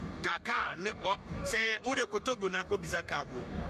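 A man talking, over a steady low background rumble.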